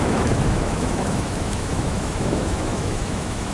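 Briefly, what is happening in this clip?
Steady rain falling, with a low rumble underneath, slowly fading.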